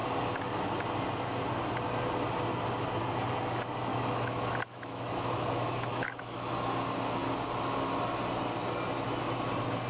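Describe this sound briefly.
Steady machine-shop background hum and whir.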